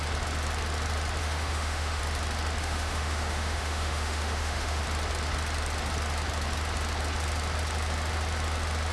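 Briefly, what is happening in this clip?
Freshly rebuilt Rolls-Royce Merlin XX V12 aero engine running steadily on a test stand, turning its propeller.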